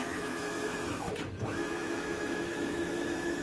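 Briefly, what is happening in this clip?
Automatic glass lid drilling machine running, its drill motors giving a steady whine with a low tone and a high tone.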